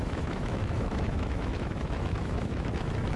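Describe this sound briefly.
Wind buffeting the microphone over the steady drone of a speeding open water taxi, its outboard motor running at speed and spray rushing off the hull.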